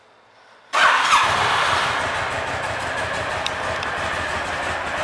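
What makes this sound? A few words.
motorcycle engine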